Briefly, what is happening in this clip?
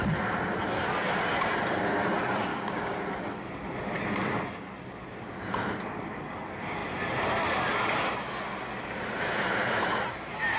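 A tennis rally on a grass court.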